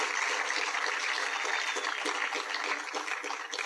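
Audience applauding, the clapping slowly fading.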